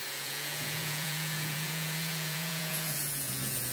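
A machine running steadily, a constant even hiss with a low hum underneath.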